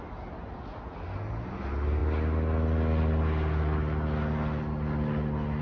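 Light propeller aeroplane flying overhead. Its engine hum comes in about one and a half seconds in, rises briefly in pitch, then holds steady.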